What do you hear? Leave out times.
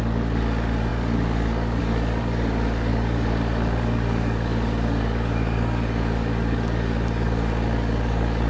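Mini-tractor engine pulling a two-furrow plough in high first gear.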